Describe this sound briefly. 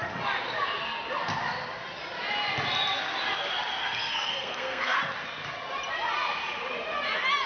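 A volleyball being struck several times during a rally in an echoing gymnasium, with sharp hits.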